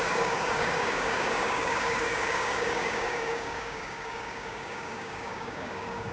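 Electric train passing through the station: a steady rail rumble with a whine from the traction equipment, dying down about three and a half seconds in as the train moves away.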